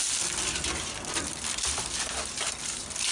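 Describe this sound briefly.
Old rubber rear-window gasket of a 1974 Chevy C10 cab being pulled out of the window opening: scattered crackling, scraping and rubbing of rubber against the metal flange.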